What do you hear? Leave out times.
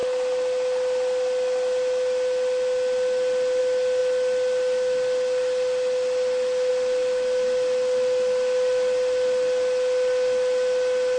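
A steady, unchanging single-pitched tone, a pure hum with faint overtones, holding one pitch throughout.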